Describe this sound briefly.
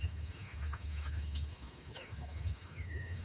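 Steady high-pitched drone of insects in the trees, with scattered short chirps and a few sharp clicks over it.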